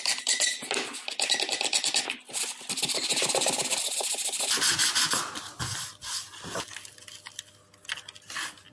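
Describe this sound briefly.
Hand tools working an olive-wood slab.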